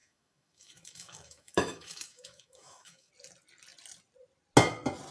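Slightly warmed water poured in a thin stream into a glass bowl of flour, trickling and soaking in. Two sharp knocks, one about two seconds in and a louder one near the end.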